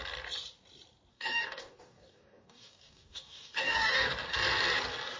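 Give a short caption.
Radio-controlled model Porsche 934 car's electric motor and gears whining in repeated bursts of throttle as it drives over a wooden floor, stopping and starting.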